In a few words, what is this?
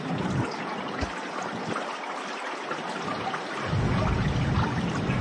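wind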